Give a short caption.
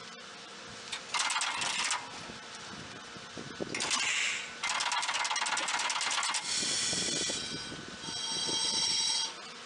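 Underfloor control equipment of an Ichibata Electric Railway 3000-series train operating.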